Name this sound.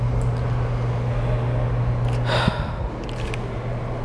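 hand dryer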